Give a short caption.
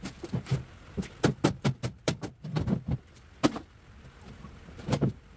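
Plywood being pried and knocked off a steel trailer frame.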